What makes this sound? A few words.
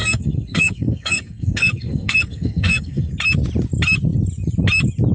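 francolin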